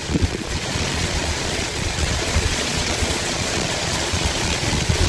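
Rain falling steadily during a summer thunderstorm, an even hiss. Near the end, wind gusts buffet the microphone with low rumbling bursts.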